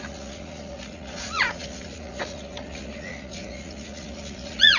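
Newborn Shih Tzu puppies giving thin squeaks: one falling squeak about one and a half seconds in and another near the end, over a faint steady hum.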